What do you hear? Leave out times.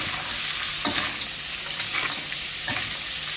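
Crab stir-fry sizzling in a hot pan.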